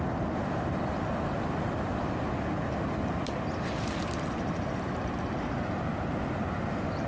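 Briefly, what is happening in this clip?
Steady wash of surf breaking on the offshore reef.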